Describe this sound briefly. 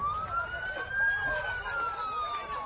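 An emergency vehicle's siren wailing.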